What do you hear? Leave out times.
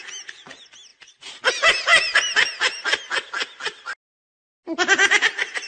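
Laughter in quick rhythmic bursts.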